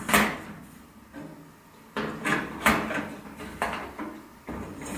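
A small screwdriver working the thin sheet-steel tabs inside an IKEA Helmer drawer cabinet, bending them down: a string of sharp, irregular clicks and taps, about half a dozen.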